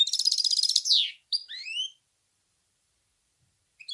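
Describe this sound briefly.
Goldfinch hybrid (mule) singing.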